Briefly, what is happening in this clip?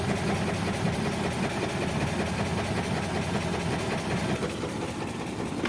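Boat engine idling steadily, a constant low hum.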